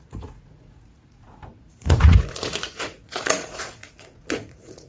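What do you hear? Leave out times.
Pink slime with small beads mixed in, squeezed, stretched and folded by hand: bursts of sticky popping and crackling, broken by two short pauses.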